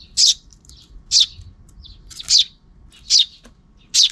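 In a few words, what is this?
sparrow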